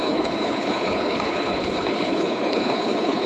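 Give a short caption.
Steady rushing roar of a camp stove burner under a pot of boiling water, with rain falling and a few faint taps.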